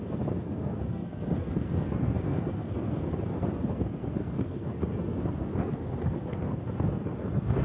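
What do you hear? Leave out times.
Motorcycle ride at road speed: steady wind rush over the microphone mixed with the engine running.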